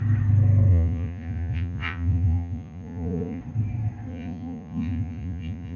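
Scattered light clicks and taps of a kitten's paws and claws on a glass tabletop and a plastic lid, over a steady high-pitched whine and a low rumble that fades out about one and a half seconds in.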